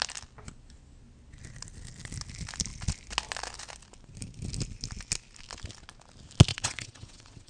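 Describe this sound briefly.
A bare blade shaving crisp slices off a scored bar of soap.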